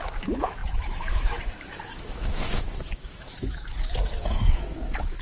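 Small fishing boat on the water: an uneven low rumble of the hull and gear being moved about, with a few short sharp clicks, the clearest about two and a half seconds in.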